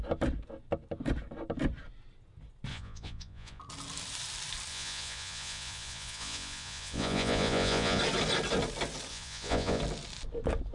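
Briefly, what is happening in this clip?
Cooking sounds: irregular knocks and scrapes of utensils on wood and in a pan.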